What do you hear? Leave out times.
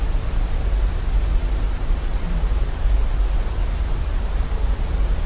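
Steady hiss from the recording's background noise, with a low electrical hum and a faint thin high-pitched whine running under it.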